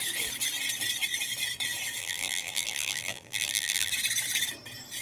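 Metal spoon stirring milk and ghee and scraping around an aluminium pot, over a steady high hiss that breaks off briefly twice.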